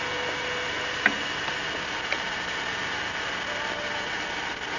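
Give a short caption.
Steady hiss and low hum from a consumer camcorder's own recording noise, broken by a few faint clicks and some brief faint tones.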